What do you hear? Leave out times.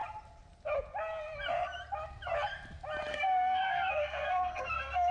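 A pack of rabbit-hunting dogs baying together on a rabbit's trail, several voices overlapping in a continuous chorus of long howling calls.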